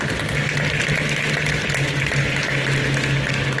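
Audience applauding: a light patter of clapping that thins toward the end.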